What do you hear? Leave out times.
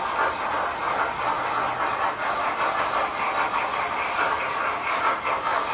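Several metal model trains running at once: a steady rattling whir of the locomotives and cars rolling over the track, with a faint low hum underneath.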